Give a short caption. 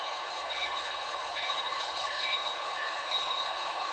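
Sound-equipped model diesel switcher locomotives running, their onboard sound playing a steady diesel engine sound through small speakers, with thin high whining tones.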